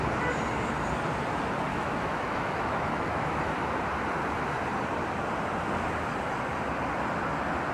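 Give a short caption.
Steady road traffic noise from a nearby highway, swelling a few times as vehicles pass.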